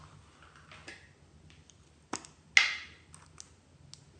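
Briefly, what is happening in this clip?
Scissors snipping and small plastic toys being handled and clicked open: a series of separate short snips, clicks and crackles.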